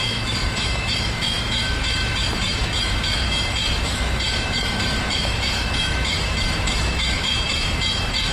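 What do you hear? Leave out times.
Grade-crossing warning bell ringing with evenly repeated strikes.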